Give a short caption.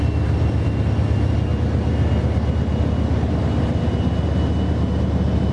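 Norfolk Southern freight train of autorack cars rolling past close by just behind its diesel locomotives: a steady, heavy low rumble of engines and wheels on rail.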